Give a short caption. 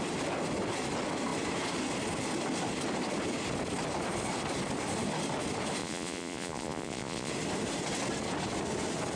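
State Railway of Thailand express passenger train running, heard from an open carriage window: steady wheel-and-rail noise with wind.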